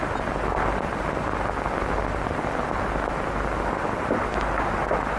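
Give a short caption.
Steady hiss with a low hum and many scattered crackles and clicks: the surface noise of a worn old film soundtrack.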